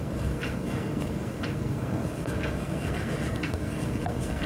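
Marker pen writing on a whiteboard: faint short squeaks and scratches, one per stroke of the letters, with a sharper click about four seconds in.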